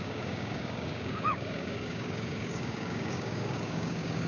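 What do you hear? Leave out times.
Steady traffic and engine noise from the surrounding roadside yard.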